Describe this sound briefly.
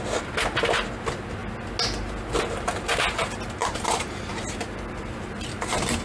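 Clear plastic keycap trays being handled and set down, with the keycaps rattling in them: a scattered run of light plastic clicks and knocks.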